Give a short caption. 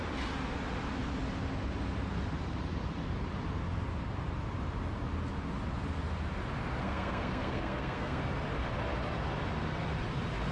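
City street traffic.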